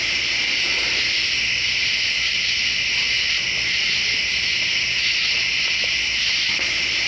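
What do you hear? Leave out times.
Steady night-time chirping of crickets, a continuous high, faintly pulsing insect chorus.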